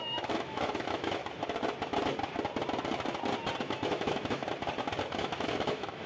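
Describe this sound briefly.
Firecrackers packed inside a burning Ravana effigy going off in a rapid, continuous crackle of pops.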